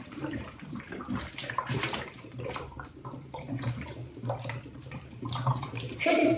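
Water swirling and draining through the neck of a tornado bottle, from the upper plastic bottle into the lower one as a vortex. It runs as a steady, uneven trickle.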